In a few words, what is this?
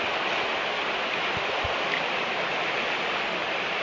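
river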